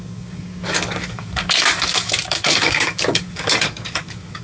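Clear plastic blister-pack tray crackling and crinkling as it is handled: a quick irregular run of sharp crackles lasting about three seconds, with one last click near the end.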